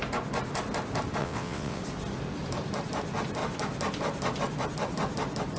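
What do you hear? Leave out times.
Ballpoint pen hatching on paper.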